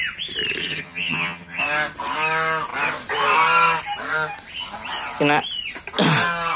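A flock of domestic geese honking, calls following one another every half second or so, with one louder, harsher call near the end.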